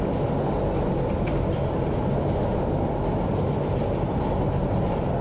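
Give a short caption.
Tram running along its track: a steady rumble of wheels on rails, with a low hum underneath.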